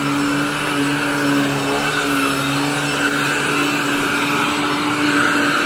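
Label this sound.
vacuum cleaner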